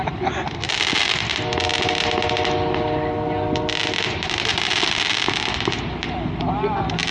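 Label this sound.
fireworks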